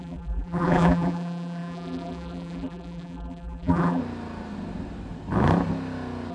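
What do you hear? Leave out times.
2021 Dodge Durango SRT 392's 6.4-litre Hemi V8 starting and settling into a steady idle.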